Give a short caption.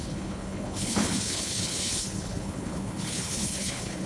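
Steady hissing from workshop machinery.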